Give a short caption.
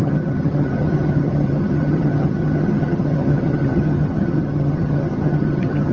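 Steady cabin noise of a Boeing 737-800 climbing out, heard from a seat over the wing: the drone of its CFM56-7B turbofan engines and rushing air, with two steady whining tones, one mid-pitched and one higher, on top.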